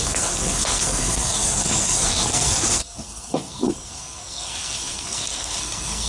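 Pieces of cut zucchini being handled and pressed into a glass jar: a soft rustling hiss with scattered light clicks. Partway through it drops much quieter, with two sharp clicks in quick succession.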